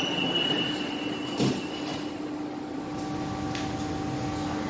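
Sliding doors of a driverless metro train closing and meeting with a single thud about one and a half seconds in, over the train's steady hum; a high steady tone fades out around two seconds in.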